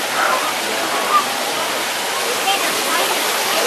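Steady rush of running water, with faint, indistinct voices of people nearby.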